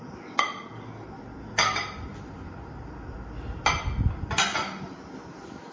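Glazed dinner plates clinking against each other as they are stacked, four sharp clinks with a short ring. A dull thump comes between the last two as the stack is set down.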